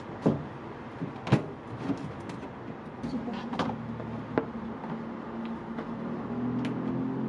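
Scattered sharp knocks and clacks of a cut kabocha squash being handled and set down on a plate, with a faint low hum growing slightly louder in the second half.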